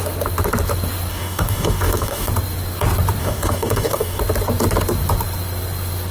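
Computer keyboard typing: irregular runs of keystrokes entering a login and a router command, with two harder key strikes about one and a half and three seconds in. A steady low hum runs underneath.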